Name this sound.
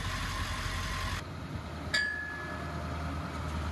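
truck engine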